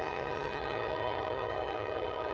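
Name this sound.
train horn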